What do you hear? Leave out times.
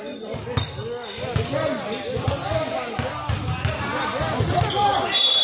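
A basketball dribbling and bouncing on a hardwood gym floor, with players' voices calling out and short high squeaks, in a large echoing gym.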